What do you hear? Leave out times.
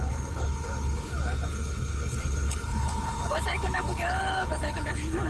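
Helicopter's turbine engine and rotor running, heard from inside the cabin.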